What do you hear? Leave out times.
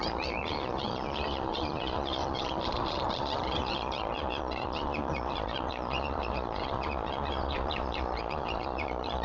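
Eurasian reed warbler singing: a long, unbroken run of rapid chattering notes, over steady background noise.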